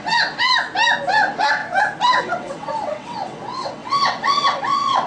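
Three-week-old German Shepherd puppies giving rapid, high-pitched whining yelps, about four short cries a second. They ease off about two and a half seconds in, then return in a second run near the end.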